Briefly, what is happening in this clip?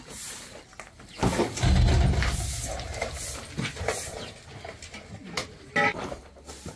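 Steel trowel and hand float scraping and clinking against a basin of mud plaster and smoothing it onto a wall, in scattered short scrapes and taps.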